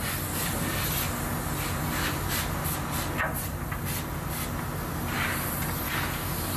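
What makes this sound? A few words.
machinery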